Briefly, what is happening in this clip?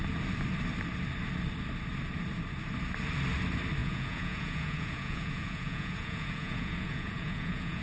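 Steady rush of airflow over a camera mounted on the wing of an Icaro RX2 rigid-wing hang glider in flight, with a faint high whistle running through it.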